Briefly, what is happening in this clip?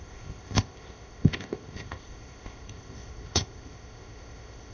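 Small metal tools, tweezers and a soldering iron tip, clicking and tapping against a metal PCB holder during hand soldering.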